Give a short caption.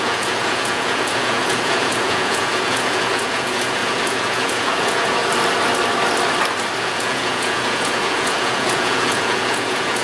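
Hamilton metal lathe running under power while turning steel stock, its gear train giving a fast, even clatter over a steady hum.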